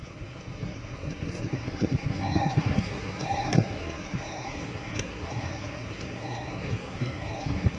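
A car's seat belt reminder chime beeping about once a second, six beeps in all, over the low rumble of the engine and tyres inside the moving car's cabin: the driver's seat belt is unfastened.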